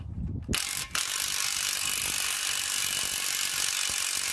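Ryobi cordless impact wrench hammering continuously on the nut of a wheel-bearing press tool, drawing the old press-fit front wheel bearing out of the steering knuckle. A few light clicks of the tool being set in place come first; the hammering starts about half a second in.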